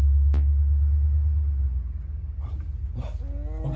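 A loud low rumble, heaviest over the first two seconds and then easing off. Near the end a baby's cooing, squealing vocal sounds come in.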